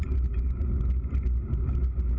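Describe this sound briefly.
Mountain bike riding fast on a dirt forest trail, recorded by a GoPro camera: a steady, deep rumble of wind and tyre noise with many small knocks and rattles from bumps in the track.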